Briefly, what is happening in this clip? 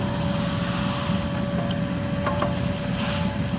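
Cat 308E mini excavator's diesel engine running steadily under load with a steady high whine, as its hydraulic mowing bucket cuts grass and weeds on a ditch bank, with scattered crackling from the cutting.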